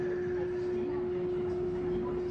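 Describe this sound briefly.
A loud, steady machine hum holding one pitch throughout, with people's voices chattering around it.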